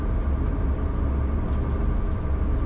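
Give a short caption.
A vehicle engine running steadily with a constant low rumble and a faint steady whine, with a few brief clusters of faint ticking.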